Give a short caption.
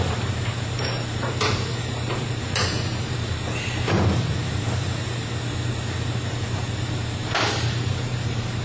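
Scattered metallic clinks and knocks of a washer, nut and hand tools being worked onto the threaded belt-tensioning rod of a steel shot-blast machine's elevator head.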